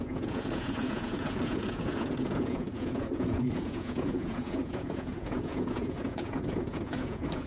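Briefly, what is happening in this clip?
Plastic mahjong tiles clicking and clacking against each other and the felt as walls are pushed into place, tiles are drawn and discards are set down.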